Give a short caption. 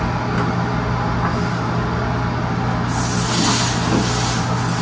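A brazing torch flame runs steadily on a copper-to-TXV joint.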